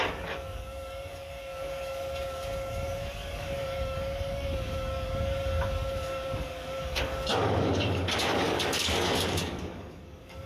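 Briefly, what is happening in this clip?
Forklift rotator attachment tipping a dumpster over a roll-off container.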